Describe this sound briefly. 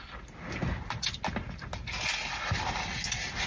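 Soft crushed ice being chewed, and a spoon scraping and scooping ice in a plastic cup: scattered faint, short crunches and clicks.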